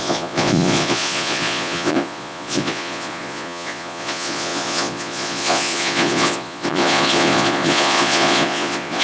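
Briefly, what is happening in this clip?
Strapped cardboard box of brake discs and pads handled and turned over on a hard surface.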